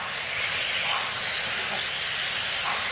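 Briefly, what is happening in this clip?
Radio-controlled off-road cars running laps on an indoor dirt track: a steady hiss of small motors and tyres with no clear engine note.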